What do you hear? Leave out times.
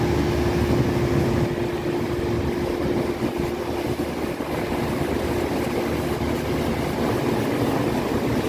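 Package-type air-conditioning unit running, its condenser fans and compressor making a steady mechanical drone with a low held hum.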